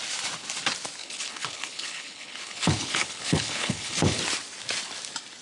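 Dry twigs and leafy branches snapping and rustling as debris is cleared by hand from a cut log, with three sharper knocks of wood about two and a half to four seconds in.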